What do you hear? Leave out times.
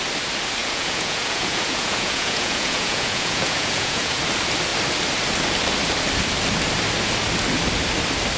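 Steady rain with thunder.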